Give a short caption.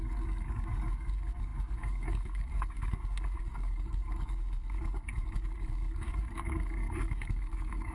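Mountain bike riding along: a steady rumble of wind buffeting the camera's microphone and tyre noise, with occasional short rattles and clicks.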